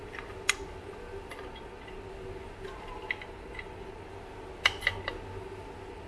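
Light metal clicks and taps from a Triumph four-speed gearbox's selector cam plate being worked into the casing past the spring-loaded detent plunger: a sharp click about half a second in, a quick run of three near five seconds, and one more near the end, over a faint steady hum.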